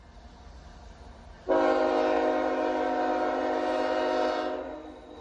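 Diesel freight locomotive's multi-tone air horn sounding one long, steady chord of about three seconds, starting abruptly about one and a half seconds in, as a warning for the approaching grade crossing. A low rumble runs underneath.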